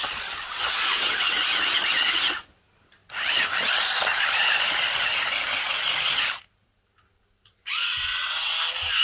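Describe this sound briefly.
Hornet double-sided stunt RC car's electric drive motors and gearboxes whining as it drives, in four runs separated by short stops.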